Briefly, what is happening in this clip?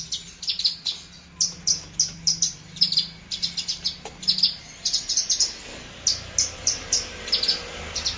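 Caged Javan bush lark (branjangan) singing continuously.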